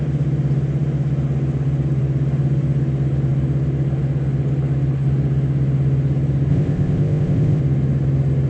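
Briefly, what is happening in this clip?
Boat engine running at a steady speed, an unbroken low drone.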